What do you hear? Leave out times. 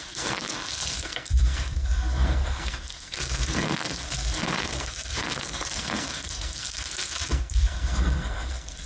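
Hands squeezing and crushing crumbled dry soap coated in starch: a dry crunching and crinkling that comes in irregular handfuls, with soft low bumps of the hands on the table.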